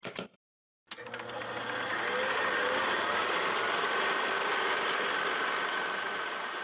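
Two quick clicks of a button being pressed, then a mechanical running noise that swells over about three seconds and slowly fades away.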